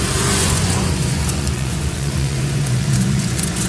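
Motor vehicle engine running nearby with a steady low hum, which swells louder near the end.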